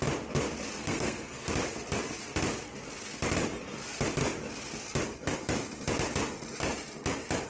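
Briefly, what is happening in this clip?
Aerial fireworks bursting in a rapid barrage.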